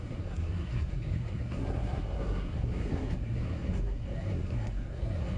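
Train running at speed, heard from inside a passenger carriage: a steady low rumble of the wheels on the track.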